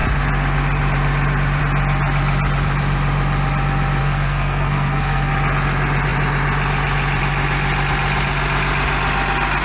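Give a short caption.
The Cat 3116 diesel engine of a 1998 Stewart & Stevenson M1083 MTV 6x6 cargo truck idling steadily, a constant low hum.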